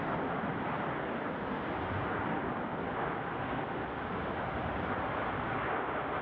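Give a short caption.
Airbus A380-800's four GP7200 jet engines heard during its landing roll, a loud, steady rushing noise that holds level throughout.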